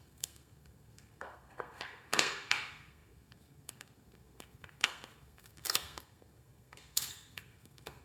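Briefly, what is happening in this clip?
Stiff plastic slime containers being handled: a string of sharp plastic clicks and crackles, each dying away quickly.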